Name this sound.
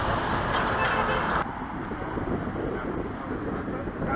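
car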